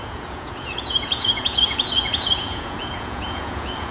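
A songbird singing a quick run of high, repeated chirps starting about a second in and lasting about a second and a half, followed by a few single notes, over a steady low outdoor rumble.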